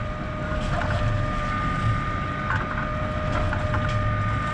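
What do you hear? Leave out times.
Sportfishing boat's engines running steadily, with a constant whine over a low rumble, and wind on the microphone.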